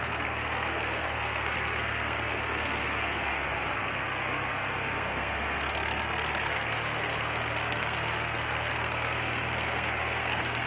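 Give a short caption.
Cessna 152's four-cylinder Lycoming engine at low power while the plane taxis slowly, heard inside the cabin as a steady loud hiss over a low engine hum. The hum shifts pitch slightly a couple of times as the throttle is eased.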